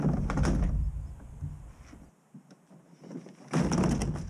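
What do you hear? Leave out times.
Plastic jon boat hull thumping and scraping as it is pushed about on its trailer, in two bursts of knocks and scraping.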